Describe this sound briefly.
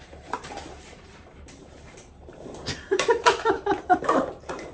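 Paper cups clattering and scraping on a wooden floor as cats push through them and knock them over.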